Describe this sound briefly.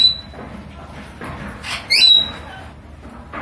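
Sun conures giving short, sharp squawks and chirps in quick runs of several during mating, with a couple of brief whistled glides.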